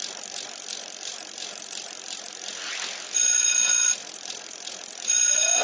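A bicycle bell rung twice, each ring lasting under a second, over steady noise. Near the end a short rising whistle begins.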